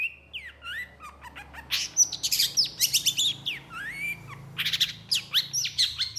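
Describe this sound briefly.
Long-tailed shrike singing vigorously: fast rattling trills and quick harsh chattering notes in long runs.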